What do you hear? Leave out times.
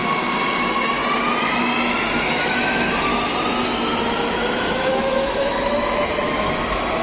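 Madrid Metro electric train pulling out of a station: its motors whine in several tones that climb steadily in pitch as it gathers speed, over continuous wheel and rail noise.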